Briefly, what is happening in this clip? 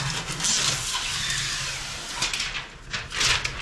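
Protective plastic film being peeled off the top of a new air fryer: a few sharp clicks.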